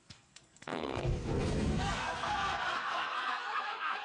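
A long, loud fart about a second in, its pitch sagging as it goes, followed by a group of people breaking into laughter.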